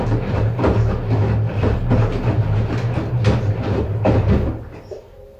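LG Direct Drive front-loading washing machine tumbling a wash load: a steady low motor hum with the laundry thudding irregularly as the drum turns. The drum stops about four and a half seconds in and the sound drops away.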